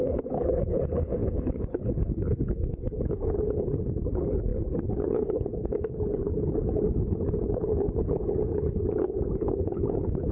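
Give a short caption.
Muffled underwater sound in a swimming pool: a steady hum and low rumble of moving water, with scattered clicks and knocks as a freestyle swimmer strokes and kicks past.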